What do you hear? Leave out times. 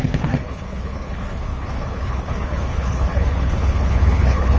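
Diesel construction machinery running.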